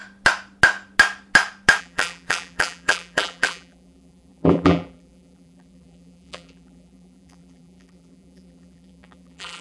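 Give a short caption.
Hammer striking metal, most likely a punch driven against the sander motor's shaft and fan: a few light taps.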